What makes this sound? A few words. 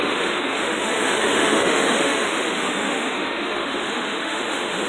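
ocean surf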